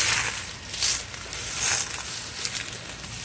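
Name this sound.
leaves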